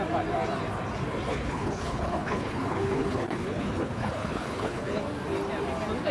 A brief recording of a bustling, colourful, friendly flea market in the Captial of Fuertaventura, Rosaario, Spain.